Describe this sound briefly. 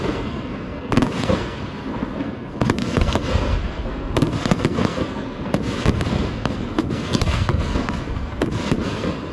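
Aerial firework shells bursting in a dense, continuous barrage.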